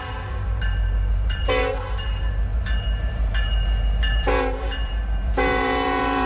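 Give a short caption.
Diesel locomotive's multi-chime air horn blowing.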